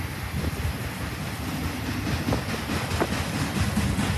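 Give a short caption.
BNSF intermodal freight train's loaded well cars rolling past close by, a steady rumble with the wheels clattering over the rails.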